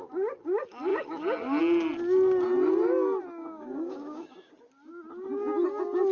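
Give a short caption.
Animal calls: several long, pitched calls that waver up and down and overlap one another.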